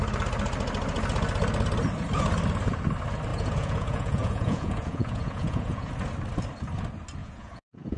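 Heavy diesel engine running steadily with a rapid low pulsing. It cuts out abruptly for a moment near the end and comes back.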